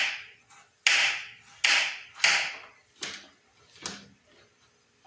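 Kitchen knife chopping firm papaya into cubes and striking a plastic cutting board: six sharp knocks, the last two fainter.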